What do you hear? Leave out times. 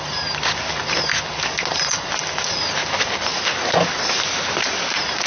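Newborn French Bulldog puppies making faint, short, high squeaks that fall in pitch, over soft clicks and rustling from handling on a blanket.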